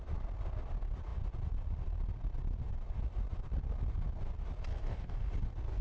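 Moving Indian Railways passenger train running, a steady, heavy low rumble with a few faint clicks near the end.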